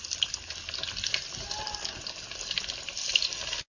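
Corn-flour-coated African catfish pieces deep-frying in hot oil in an aluminium kadai: a steady sizzle with many small crackles. It cuts off abruptly near the end.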